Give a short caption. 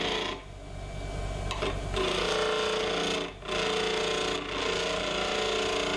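A hand-held turning tool cutting a spinning olive-wood blank on a wood lathe.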